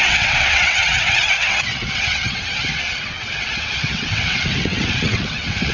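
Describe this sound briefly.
A huge flock of white cockatoos screeching all at once: a dense, continuous, harsh din of overlapping calls.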